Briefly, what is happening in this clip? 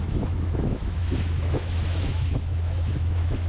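Wind buffeting the microphone aboard a moving powerboat, over a steady low drone and the rush of water along the hull. The gusts come and go irregularly.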